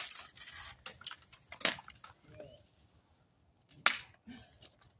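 Branches and leaves of a fallen tree limb rustling as it is handled, then a few sharp snaps of wood cracking as the branch is pulled and broken, the loudest about two and four seconds in.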